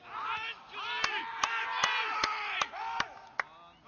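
Football spectators shouting and chanting, with a run of seven sharp, evenly spaced claps at about two and a half a second.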